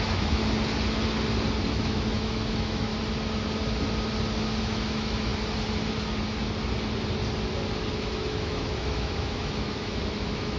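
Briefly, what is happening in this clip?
Seibu 2000 series electric train running, heard from inside the carriage: steady rolling and wheel noise under a low motor hum that steps up slightly in pitch a few times.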